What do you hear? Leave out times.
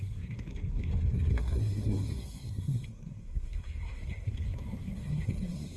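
Scuba diver breathing through a regulator underwater.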